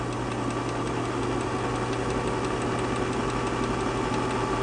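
Sears Kenmore electric sewing machine running steadily at speed: an even motor hum with a faint, quick, regular ticking. It runs smoothly, already oiled.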